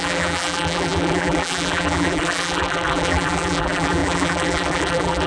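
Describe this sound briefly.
Peach sorting line running, with a steady mechanical hum and conveyor rattle.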